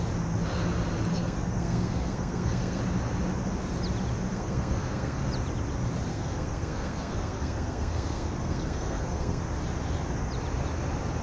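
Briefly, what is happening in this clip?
Steady outdoor ambience: insects chirring continuously over a low rumble of distant traffic.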